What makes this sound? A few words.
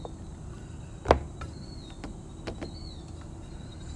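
rifle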